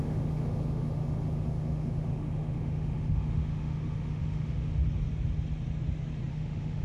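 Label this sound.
truck engine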